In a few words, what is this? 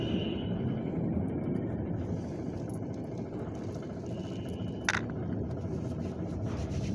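background noise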